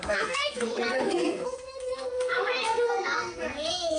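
Young children's voices, talking and calling out over one another, with one voice holding a long steady note in the middle.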